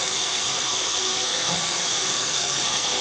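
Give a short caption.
Steady high hiss at an even level.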